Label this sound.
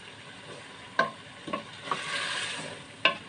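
stirring spoon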